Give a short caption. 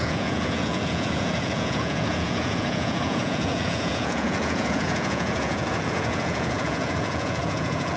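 Dasmesh 912 combine harvester on a John Deere tractor running steadily while it cuts and threshes rice, its engine and threshing machinery making a dense, even mechanical noise.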